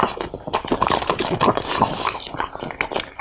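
French bulldog chewing and crunching food taken from a hand, an irregular run of crunching bites.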